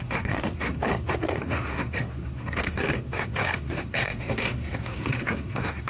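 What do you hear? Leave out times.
Scissors cutting through folded construction paper in a rapid run of short snips.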